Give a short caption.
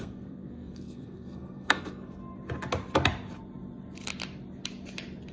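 Plastic water jug and bottle being handled and set down.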